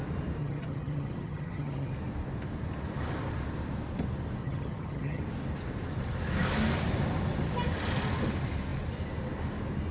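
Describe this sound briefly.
Car driving on the road, heard from inside the cabin: a steady engine hum and tyre noise, with the noise rising briefly a few times.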